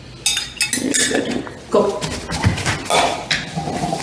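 Small round metal tins clinking and scraping on a foam floor mat as a dog paws and noses through them in a scent-article search. There are several sharp clinks; the loudest comes about three seconds in.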